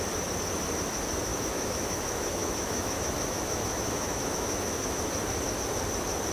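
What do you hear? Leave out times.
Crickets chirping in one steady, unbroken high-pitched trill over a soft, even background hiss.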